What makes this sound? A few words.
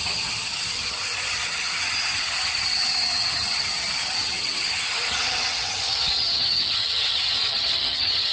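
angle grinder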